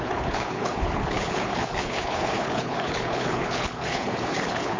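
Paper and plastic sheets crinkling and rustling as they are peeled back off a bucket of biryani, over a steady rushing background noise.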